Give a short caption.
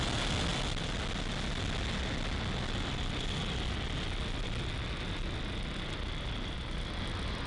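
Falcon 9 first stage's nine Merlin 1D rocket engines firing during ascent: a loud, steady rumble that slowly fades as the rocket climbs away.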